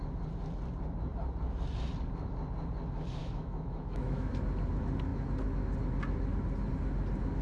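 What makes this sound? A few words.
boat engine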